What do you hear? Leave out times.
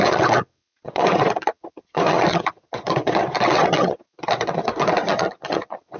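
Someone rummaging through plumbing parts in a truck, with irregular bursts of rattling and scraping as things are moved and pushed aside.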